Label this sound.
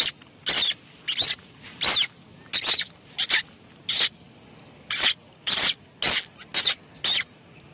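lovebird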